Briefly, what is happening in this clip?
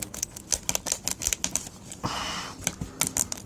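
Old brittle plastic clearance-light housing being broken and pried off a camper wall by hand: irregular sharp cracks and snaps, with tearing as the pieces pull away from hardened old adhesive.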